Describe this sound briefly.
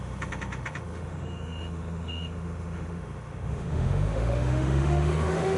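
Merlo loader's diesel engine running the Spedo Fruipick olive tree shaker's hydraulics.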